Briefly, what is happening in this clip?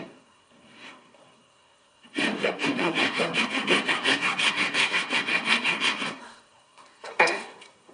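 Backsaw cutting through curly maple in runs of quick, even strokes.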